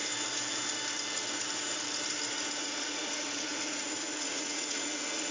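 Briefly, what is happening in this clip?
Sujata Dynamix 900-watt mixer grinder grinding hard dried turmeric pieces in its steel jar.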